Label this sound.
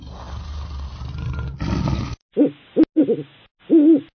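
lion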